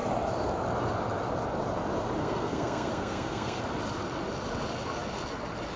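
Steady wind noise on the microphone: an even, low rumbling hiss with no distinct events.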